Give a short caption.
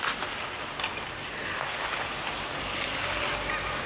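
Ice hockey play: skates scraping on the ice and sticks knocking against the puck and ice, with a few sharp clacks.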